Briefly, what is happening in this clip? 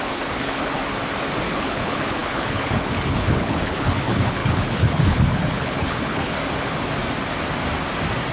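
Heavy rain falling steadily in a dense hiss.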